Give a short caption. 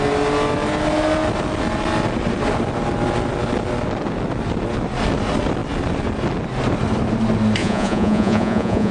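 BMW E30 Pro3 race car's straight-six engine heard from inside the cockpit under hard acceleration, climbing in pitch through each gear and dropping back at the upshifts.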